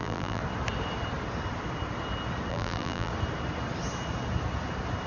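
Steady low background rumble and hiss with a faint high whine, a single sharp click about a second in, and a short scuffle of noise near the end.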